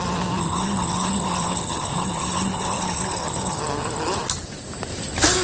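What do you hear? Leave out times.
Flying insects buzzing close around the microphone: a wavering drone that rises and falls in pitch, over a steady high whine. A few sharp clicks cut through it.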